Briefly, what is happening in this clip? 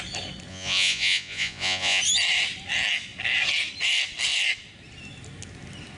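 A flock of sulphur-crested cockatoos screeching.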